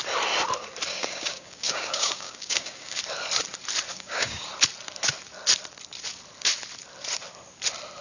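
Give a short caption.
Footsteps crunching irregularly through leaf litter and twigs on a forest floor.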